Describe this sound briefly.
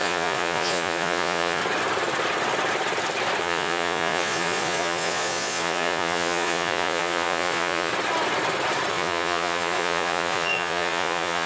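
A small motor running steadily with a fast, even rattle.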